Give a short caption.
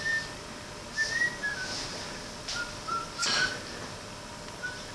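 A person whistling a wandering tune in short, separate notes.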